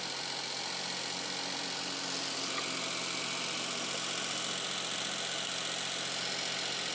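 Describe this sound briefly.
A diesel engine idling steadily, an unchanging hum.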